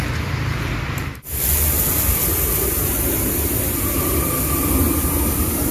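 Steady low rumble with the even hiss of a garden sprinkler spraying water over plants. The sound drops out briefly about one and a half seconds in; the hiss is stronger after it.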